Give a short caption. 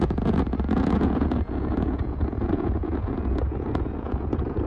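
Fireworks going off in quick succession.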